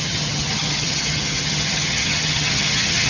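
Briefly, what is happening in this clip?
Steady hiss and sizzle of food frying in a pan, with a low hum beneath.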